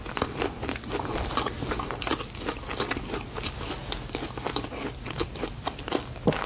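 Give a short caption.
Close-miked chewing of a mouthful of Krispy Kreme donut.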